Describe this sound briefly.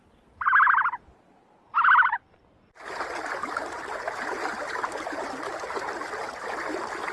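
Wildlife field recordings spliced together.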